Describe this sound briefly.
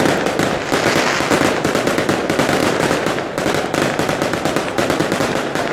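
Aerial fireworks display: a continuous barrage of rapid, overlapping bangs and crackling from bursting shells and rising comets, with no pause.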